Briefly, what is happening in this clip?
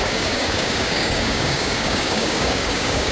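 Small surf breaking and washing up a sandy beach in a steady hiss, with wind rumbling on the microphone.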